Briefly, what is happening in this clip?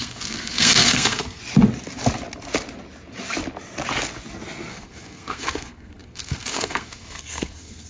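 Packaging being handled during an unboxing: a sticker seal tearing off a cardboard box and paper rustling.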